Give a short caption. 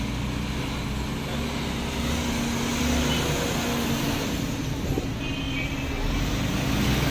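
Bus engine running while driving through city traffic, its pitch rising and falling as it speeds up and slows, over steady road noise.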